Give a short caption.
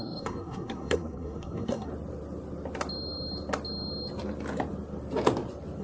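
Clamp multimeter on continuity test giving short high beeps on and off, among sharp plastic clicks as motor contactors are pushed in by hand and probes touched to their terminals. Each beep marks a closed circuit through a contactor's contacts.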